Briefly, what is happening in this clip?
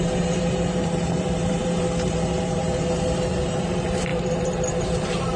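Steady machine hum holding several fixed tones, with a couple of faint ticks.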